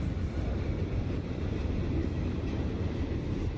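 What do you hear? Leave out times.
Container freight train's flat wagons rolling past close by on the adjacent track, a loud steady rumble of wheels on rail.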